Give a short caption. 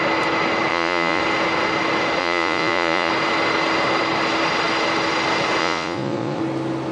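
Steady turbine whine and rushing noise from a parked Airbus A400M with its propellers stopped: its auxiliary power unit running.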